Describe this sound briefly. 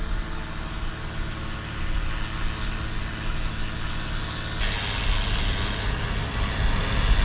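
C-130J Super Hercules turboprop aircraft running on the flight line: a steady low rumble with a steady hum of several pitches.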